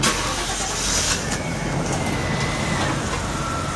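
Chevy high-top conversion van's engine starting just after the start, then running steadily at idle.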